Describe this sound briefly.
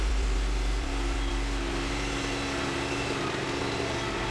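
Band sawmill's gas engine running at full throttle while the blade cuts through a fir cant.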